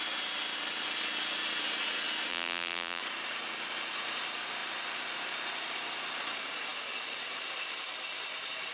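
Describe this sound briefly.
Wood-Mizer LT15 portable bandsaw mill sawing through a maple cant: a steady hiss of the band blade cutting the wood over the hum of the mill's running power head.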